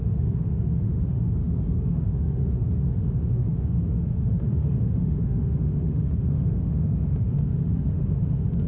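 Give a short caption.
Steady low roar of airflow and Rolls-Royce Trent XWB-97 engines heard inside the cabin of an Airbus A350-1000 in cruise-level flight, with a thin steady high whine above it.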